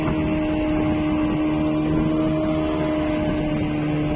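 Fishing boat's engine running steadily under way, a constant drone with a steady hum, over the rush of water along the hull.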